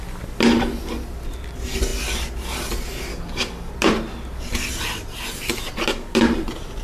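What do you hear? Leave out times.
Chalk scraping across a chalkboard as a line is drawn along a wooden board ruler, with a few sharp knocks of the ruler or chalk against the board.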